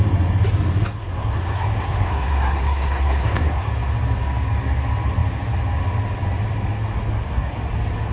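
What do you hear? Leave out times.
Steady low rumble of a passenger train running at speed, heard from inside the carriages.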